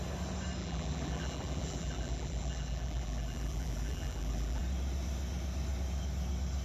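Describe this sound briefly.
GO Transit diesel commuter train, a locomotive hauling bilevel coaches, passing close by: a steady loud rumble of engine and wheels on rail, with faint high squeals from the wheels.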